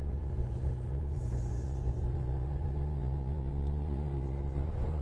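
Motorcycle engine running steadily while riding, its note shifting just before the end, with a brief hiss about one and a half seconds in.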